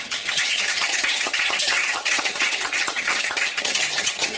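Audience applauding: many people clapping steadily at the close of a reading.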